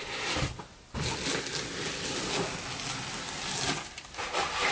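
Packaging being handled: plastic wrap crinkling and foam packing blocks rubbing and squeaking as a boxed resin 3D printer and its plastic-wrapped cover are lifted out of the foam, with a short pause about half a second in.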